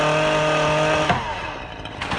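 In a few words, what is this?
chainsaw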